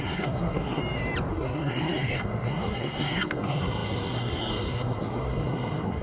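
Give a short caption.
Peregrine falcon calls at the nest.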